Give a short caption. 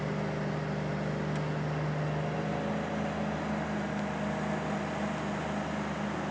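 Heavy diesel engine of a semi truck pulling a grain hopper trailer over corn stubble, growing louder as it comes close. It drowns out the steady hum of the harvest machinery behind it.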